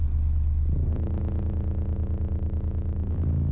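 A 28 Hz test tone played at competition level through an Aura Monstro 15D1 15-inch subwoofer in a car. It is a steady, very loud bass note with a stack of higher overtones that comes in about a second in and shifts near the end. The pressure was measured at about 145.6 dB.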